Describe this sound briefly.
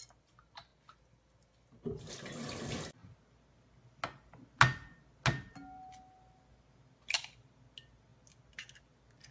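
Kitchen food-prep handling sounds.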